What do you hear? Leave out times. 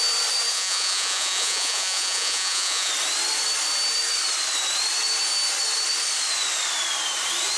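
Corded electric drill driving 2-inch Torx screws into mahogany: the motor whines without a break, its pitch sagging under load and climbing back about a dozen times.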